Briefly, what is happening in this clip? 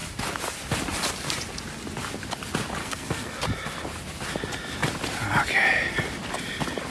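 Footsteps walking on a dirt trail strewn with dry leaves and twigs: a run of soft, irregular steps.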